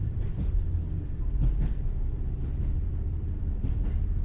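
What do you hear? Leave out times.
Komatsu turbo diesel engine of a KiHa 150 railcar pulling steadily under power, heard from inside the passenger cabin as the train gathers speed.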